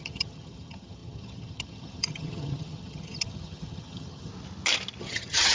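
Handling of a die-cast toy car and a plastic basket of toy cars: scattered light clicks, then short loud rattles near the end as the toy goes into the basket among the other cars.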